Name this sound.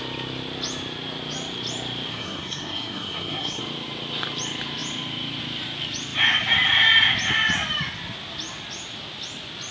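rooster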